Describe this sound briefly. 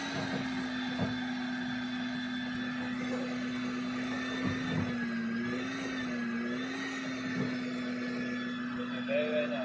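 Live bee-removal vacuum running with a steady whine as bees are sucked through its hose.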